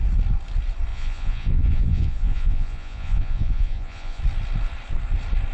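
New Holland TD100D tractor's diesel engine running under load while pulling a tillage implement across a ploughed field, heard at a distance. A heavy, gusty rumble of wind on the microphone is louder than the engine.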